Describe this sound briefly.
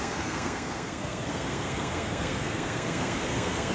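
Glacier-fed mountain river rushing through a narrow marble gorge as white-water rapids, a steady, full roar of water with no breaks.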